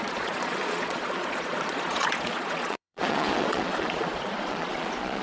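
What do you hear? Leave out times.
Small mountain river running steadily over stones, a constant rush of water.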